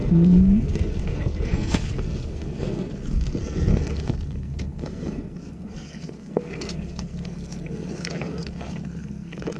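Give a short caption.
Eating sounds from a meal on a mat: a metal spoon clinking and scraping on a plate and plastic bags rustling, as scattered small clicks and scrapes. Wind rumbles on the microphone at times.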